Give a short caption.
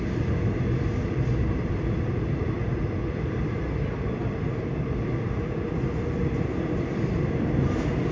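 Seoul Metro Line 6 train with Mitsubishi IGBT-VVVF traction equipment, heard from inside the car.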